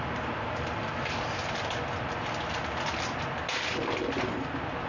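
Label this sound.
kitchen handling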